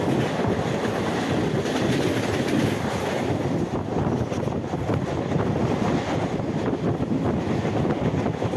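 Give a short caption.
An oncoming electric locomotive and its passenger coaches passing close on the next track, heard from a moving train. A loud, steady rush of wheels and air with fast clickety-clack over the rail joints.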